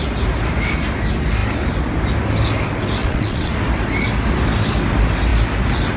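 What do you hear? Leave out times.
Double-stack intermodal freight cars of a CSX container train rolling past close by: a steady, loud rumble of steel wheels on the rails, with clicking as the trucks pass over the track.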